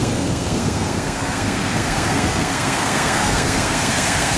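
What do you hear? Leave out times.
A full-size Chevrolet pickup drives through deep floodwater, its spray hissing loudly over the low hum of its engine.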